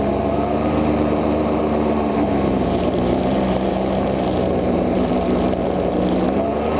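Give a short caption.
Paramotor engine and propeller running at flight power close to the microphone, the pitch swinging up and back down several times as the throttle is worked.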